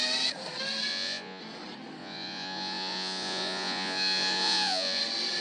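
Racing car engine revving: its pitch climbs and drops twice in quick succession, then climbs steadily for about three seconds and falls away near the end.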